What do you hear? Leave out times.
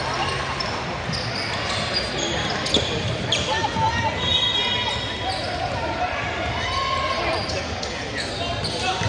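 Basketball bouncing on a hardwood gym floor, with indistinct voices of players and spectators echoing in a large hall. A few short high squeaks rise above the din.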